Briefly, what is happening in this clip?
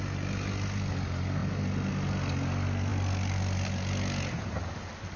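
Quad bike (ATV) engines running and revving through the water, the pitch rising and falling as the throttle is worked.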